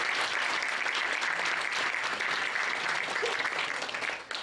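Audience applauding, the clapping thinning out to a few last separate claps near the end.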